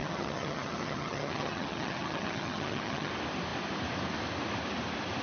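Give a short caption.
Mountain stream rushing and cascading over boulders in small rapids, a steady water noise.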